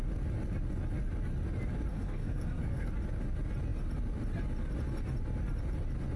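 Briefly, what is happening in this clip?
Boeing 787-8 Dreamliner's engines and the rumble of the takeoff roll heard inside the cabin over the wing: a loud, steady noise, deepest in the low end.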